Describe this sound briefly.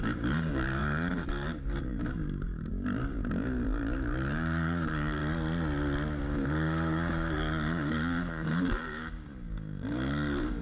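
Race ATV engine under hard throttle, heard from a camera mounted on the quad, revving up and down constantly as the rider works the throttle.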